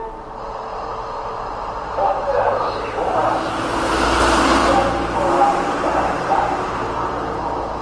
chome nezu, tokyo - street window
Tokyo, Japan, 12 November 2013, 11:17